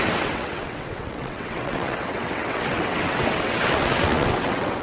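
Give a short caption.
Small sea waves breaking and washing up onto a sandy beach.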